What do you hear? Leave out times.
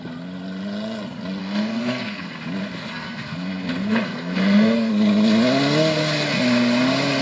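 Rally-car engines revving hard on a loose track, the pitch climbing and falling back again and again through gear changes and throttle lifts. A Subaru Impreza's flat-four is heard first; after a quieter lull, an open racing buggy's engine revs the same way.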